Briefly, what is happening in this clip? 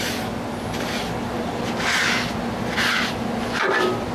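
Paper towel held in metal tongs rubbing oil across the hot rolled-steel top of a Halo 4B griddle to season it. Longer wiping strokes come first.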